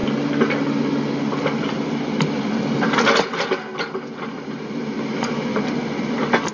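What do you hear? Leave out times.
Komatsu PC75UU mini excavator's diesel engine running steadily under load, with frequent clanks and scrapes as the bucket works soil and stones.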